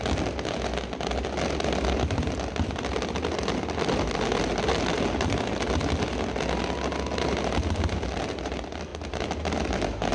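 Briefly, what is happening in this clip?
Fireworks display.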